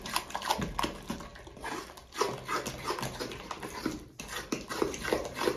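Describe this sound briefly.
Thick banana bread batter with crushed pineapple and banana being stirred by hand in a stainless steel mixing bowl.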